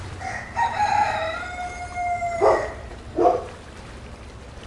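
A long drawn-out animal call lasting about two seconds, its pitch held steady and then dropping at the end, followed by two short calls.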